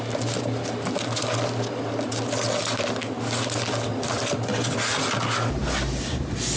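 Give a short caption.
Clear plastic binder pocket sleeves and photocards rustling and crinkling with short clicks as a card is slid into a sleeve and pages are turned.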